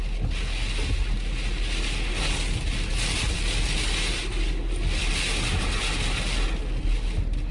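Hurricane-force wind rushing and gusting, with a low rumble of wind buffeting the microphone; the gusts swell about two and a half to three and a half seconds in and again around five to six seconds.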